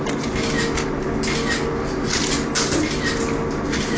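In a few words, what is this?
room noise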